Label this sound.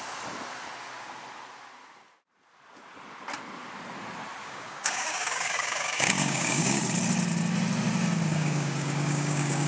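car engine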